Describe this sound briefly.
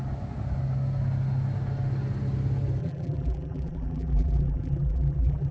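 Cars driving slowly past at close range on a cobblestone street, with a steady low engine hum and tyre rumble.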